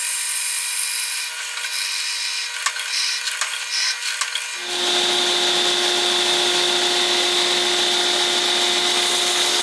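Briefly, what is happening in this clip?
Drill press boring the tang hole in a tiger maple knife-handle block, a quiet motor hum with a few light clicks.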